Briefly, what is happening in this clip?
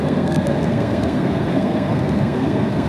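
Steady cabin noise inside an Embraer E190 taxiing: its twin GE CF34-10E turbofans running at low taxi thrust, with a constant rumble and hiss and a faint high whine.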